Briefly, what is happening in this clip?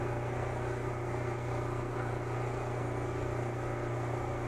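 Sendai Subway 1000 series train with Mitsubishi IGBT-VVVF inverter, heard from inside the car as it comes to a stop.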